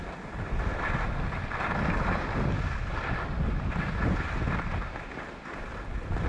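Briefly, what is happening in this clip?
Wind buffeting the microphone during a fast downhill run on snow. Under it, the hiss of edges carving through packed snow swells and fades with each turn.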